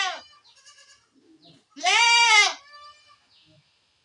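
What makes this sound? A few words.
goat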